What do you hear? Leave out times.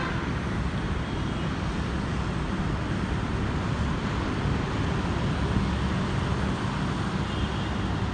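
Busy road traffic with a steady low rumble of buses and motorcycles passing, and several short horn toots scattered through it.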